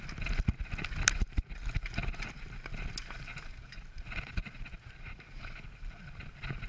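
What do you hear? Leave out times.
Mountain bike ridden fast down a dirt singletrack: a steady rumble of tyres on the trail, with frequent knocks and rattles as the bike hits bumps.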